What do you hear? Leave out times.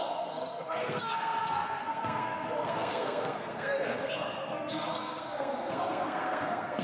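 Basketball being dribbled on a hardwood gym floor during live play, with sharp bounces, running footsteps and short high sneaker squeaks, and players calling out. The sound echoes around a large gym hall.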